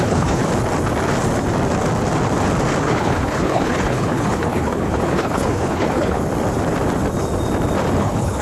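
Steady rush of wind over the microphone of a camera riding on a moving motorcycle, with the motorcycle's engine and road noise beneath it.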